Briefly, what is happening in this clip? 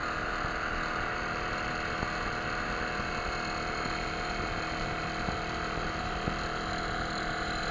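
Small outboard motor on an inflatable boat running steadily under way, a constant engine hum.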